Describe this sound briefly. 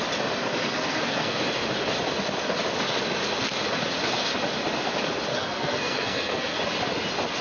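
Freight train cars rolling past at close range: steady noise of steel wheels running on the rails, with faint high ringing tones above it.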